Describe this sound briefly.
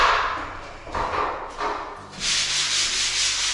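Drywall joint compound around a window being sanded by hand.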